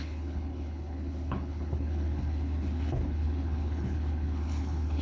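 A steady low hum, with a few faint clicks and light knocks as a USB plug is handled and pushed into a tablet computer's port, the loudest knock about three seconds in.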